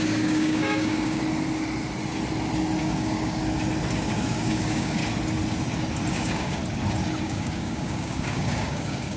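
Heavy lorry engine running close by on a dirt road, with steady vehicle noise and a brief horn toot about half a second in.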